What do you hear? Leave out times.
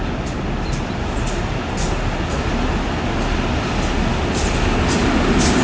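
Double-headed EMD G26C diesel-electric locomotives, with their EMD 645 two-stroke diesel engines, rumbling as they approach at the head of a freight train, growing steadily louder.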